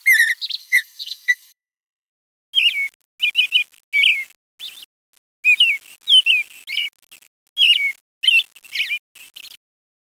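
Small birds chirping: short, clear notes that slide downward, given in quick bursts every second or so.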